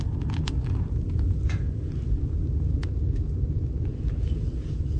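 Finnish candle (split-log fire) burning hard: a steady low roar from the air drawing through the gap between the log halves, with scattered sharp crackles.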